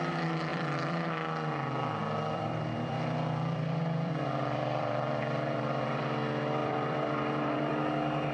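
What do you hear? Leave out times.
Diesel pickup truck launching down a drag strip at full throttle, blowing black smoke.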